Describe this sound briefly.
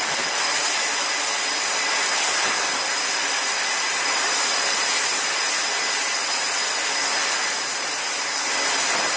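Steady jet-engine noise on an aircraft carrier's flight deck: an even, loud hiss with a thin high whine over it.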